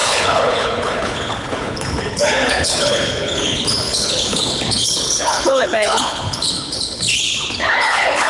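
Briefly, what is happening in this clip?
A basketball bouncing on a hardwood gym floor during a game, echoing in the large gym, with voices calling out over it.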